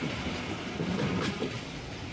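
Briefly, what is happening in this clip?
Sydney Trains double-deck electric passenger train running close past a station platform: a steady rumble of wheels on rail with repeated clickety-clack over the joints and a whine in several tones.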